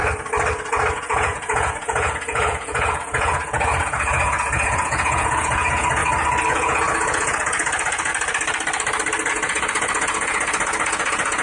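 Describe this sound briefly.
Tractor engine sound.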